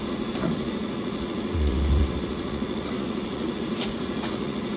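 A steady machine hum with a fast, even pulse, and a couple of low thumps about two seconds in.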